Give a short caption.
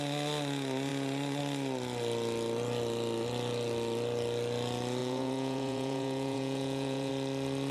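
Portable fire pump's engine running hard at high revs while it drives water out through the hoses to the nozzles.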